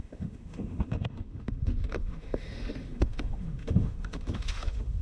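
Repeated knocks and bumps against an aluminum fishing boat, with water sloshing as a smallmouth bass is lowered over the side and released.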